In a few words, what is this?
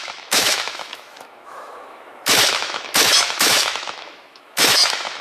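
rifle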